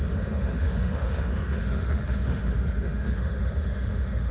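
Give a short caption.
Railroad crossing signal bell ringing over a rising rumble as a freight train approaches.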